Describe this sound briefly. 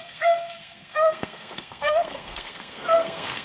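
Beagle hound baying on a rabbit's trail: one long drawn-out bay.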